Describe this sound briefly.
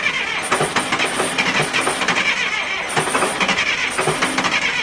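RC model excavator running: a steady mechanical clatter with many quick clicks and short bursts of high hiss.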